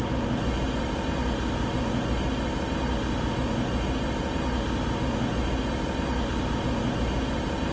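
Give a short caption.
Steady low background hum with no change through the pause.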